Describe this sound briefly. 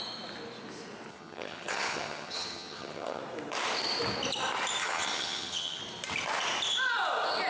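Badminton rally on a wooden gym floor: sneakers squeaking in short high-pitched chirps as the players move, with racket strikes on the shuttlecock, all echoing in a large hall.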